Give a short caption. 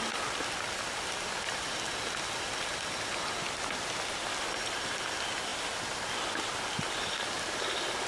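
Light rain pattering on the surrounding brush and leaves: a steady soft hiss dotted with small drips.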